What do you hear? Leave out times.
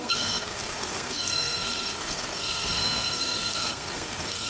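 A table saw cutting plywood panels, heard faint and thin with a steady high whine.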